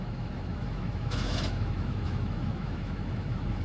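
A heavy engine running steadily with a low rumble, with a short hiss about one and a half seconds in.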